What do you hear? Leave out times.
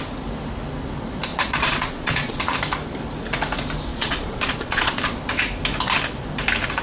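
Typing on a computer keyboard: irregular runs of key clicks with short pauses, entering a long package-install command in a terminal.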